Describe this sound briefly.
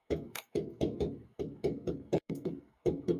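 Marker strokes on a whiteboard while numbers are written.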